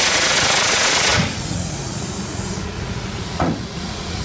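Pneumatic riveting hammer driving a hot rivet into a narrowboat's steel hull plating, a loud rapid rattle that stops abruptly about one and a half seconds in. A low steady hum remains afterwards, with one short knock near the end.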